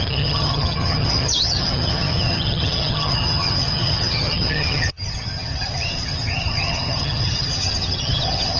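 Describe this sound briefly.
Birds chirping and calling.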